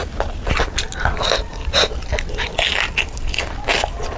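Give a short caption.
Close-miked chewing and biting of chicken curry and grilled skewered vegetables. Many quick, irregular wet and crunchy mouth clicks go on without a break.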